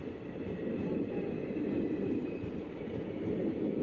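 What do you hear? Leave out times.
Passenger train coaches rolling past on the rails.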